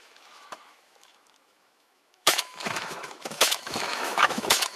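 A faint quiet stretch, then from about halfway in a loud, close rustling and crackling right at the microphone, with several sharp cracks standing out.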